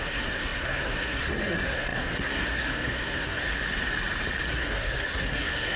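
Underwater ambience picked up by a dive camera in its housing: a steady hiss with a faint high whine, a brief low rush of sound about one and a half seconds in, and a couple of faint clicks.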